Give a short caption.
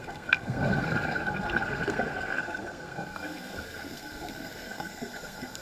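Scuba diver breathing through a regulator underwater.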